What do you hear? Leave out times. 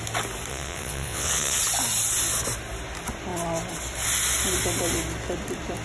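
Plastic wrapping and cardboard rustling and scraping in three bursts as a boxed inkjet printer in its plastic cover is slid out of its carton.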